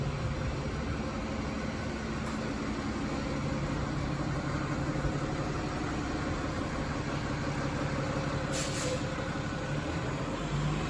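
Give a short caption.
Diesel engine of a TTC city bus running close by with a steady low drone.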